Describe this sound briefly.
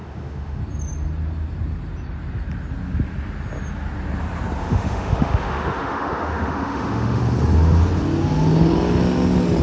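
School buses' diesel-type engines pulling away one after another, their note rising and falling as each bus accelerates and shifts.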